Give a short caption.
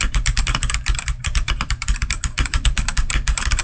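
Fast, continuous typing on a stock Redragon K673 Pro gasket-mount 75% mechanical keyboard, fitted with its stock Redragon Red linear switches and double-shot ABS OEM-profile keycaps.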